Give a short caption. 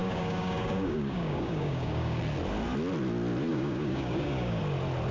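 Race quad's engine heard on board at full race pace, its pitch climbing and dropping back over and over as it revs up and comes off the throttle.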